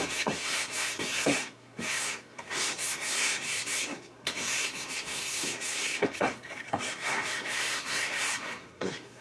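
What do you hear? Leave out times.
Sandpaper rubbed by hand along the edge of a hardwood board to break the sharp arris, in runs of rasping strokes with short pauses.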